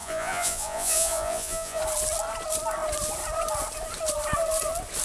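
Hunting hounds baying on a rabbit's trail, a steady, wavering chorus of long calls with brief breaks. Dry grass and brush rustle close by as someone walks through it.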